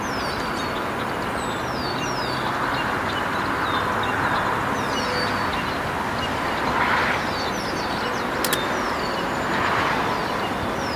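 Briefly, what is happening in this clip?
Small birds chirping over steady outdoor background noise.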